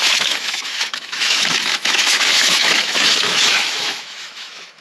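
Loose sheets of paper rustling and crinkling as a hand rummages through a cardboard box of crumpled documents. The sound dies away near the end.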